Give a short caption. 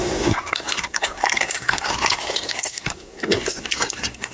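Clear plastic bags around filament spools crinkling and crackling in irregular bursts as they are handled.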